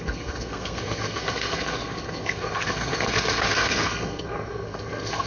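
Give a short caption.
A duck splashing as it bathes in a shallow plastic kiddie pool, the water sloshing and spraying in quick irregular bursts.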